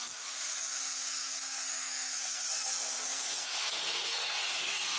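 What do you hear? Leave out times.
Angle grinder grinding rust off the steel blade of a meat cleaver, a harsh, continuous grinding whose motor note shifts as the disc is pressed on and eased off.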